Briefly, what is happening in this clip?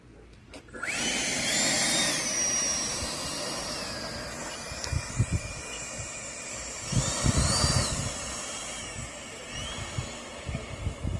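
Electric ducted fan of an FMS 80 mm Dassault Rafale RC jet whining as the model taxis.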